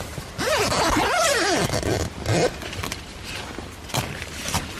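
A tent door zipper being pulled along its curved track in a long rasp whose pitch rises and falls with the speed of the pull, followed by a few light clicks and knocks.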